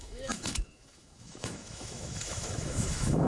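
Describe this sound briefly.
Shotgun shots at incoming ducks.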